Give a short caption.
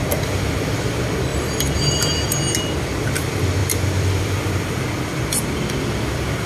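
Light metallic clinks and taps of a combination wrench on the bolts and housing of a Honeywell turbocharger.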